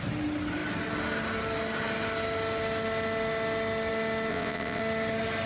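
Horizontal hydraulic waste paper baler and its feed conveyor running: a steady machine drone with a low hum and several steady whining tones that settle in about a second in.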